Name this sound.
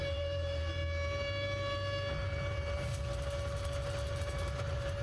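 air-raid siren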